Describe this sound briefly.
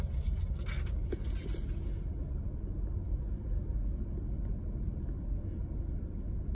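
Steady low rumble of a car driving slowly on a paved road, heard from inside the cabin.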